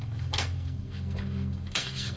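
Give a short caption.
A picture frame taken apart by hand.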